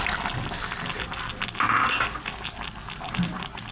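A metal clink against an aluminium cooking pot about two seconds in, with a high ringing tone, over a steady background hiss.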